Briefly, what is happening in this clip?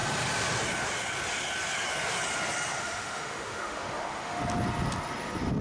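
Passenger train passing close through the station at speed.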